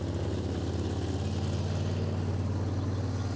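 An engine running steadily close by: a loud, even low hum.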